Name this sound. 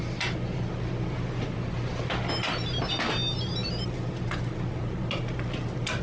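pressure cooker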